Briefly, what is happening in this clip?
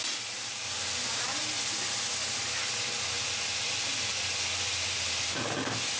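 Raw chicken pieces sizzling in hot oil in a wok, stirred with a metal ladle that clicks and scrapes against the pan now and then.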